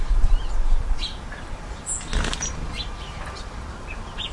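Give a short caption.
Small garden songbirds calling around a seed feeder: many short, high chirps and tweets scattered throughout.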